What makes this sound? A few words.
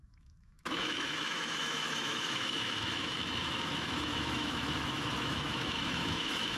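blender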